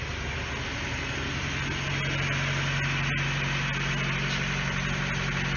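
A sailing yacht's inboard engine running steadily while motoring with no wind. It makes a constant low drone with a strong hum, heard from inside the cabin.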